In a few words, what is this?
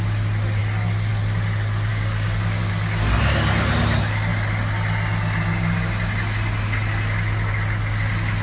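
vehicle engine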